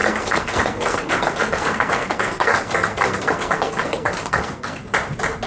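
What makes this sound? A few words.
applause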